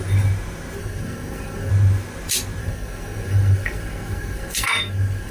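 Scissors snipping the string tied around a leaf-wrapped sticky rice dumpling (bacang): two sharp snips, nearly two and a half seconds in and about four and a half seconds in, the second louder. Under them a low hum pulses about every second and a half.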